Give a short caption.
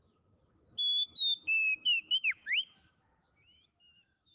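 Oriental magpie-robin (kacer) singing: about seven short phrases of clear, loud whistled notes, many sweeping downward.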